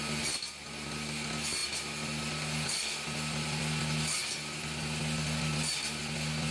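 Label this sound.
table saw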